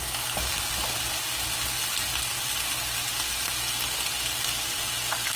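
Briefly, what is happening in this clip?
Chopped red onion frying in hot oil in a nonstick pan: a steady, fairly quiet sizzling hiss, with a few light clicks as it is stirred.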